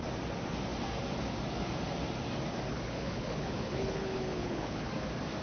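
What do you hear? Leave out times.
The Rhine Falls, a large river waterfall, crashing and churning close by, heard as a loud, steady rush of water noise.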